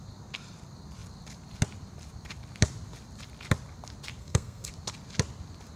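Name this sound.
football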